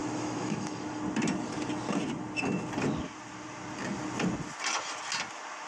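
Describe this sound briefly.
Hand work on a food truck's sheet-metal wall.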